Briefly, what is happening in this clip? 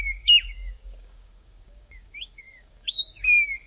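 Southern grey tits singing.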